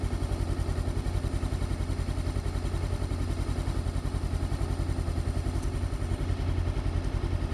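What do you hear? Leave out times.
Motorcycle engine running steadily with a low, pulsing throb.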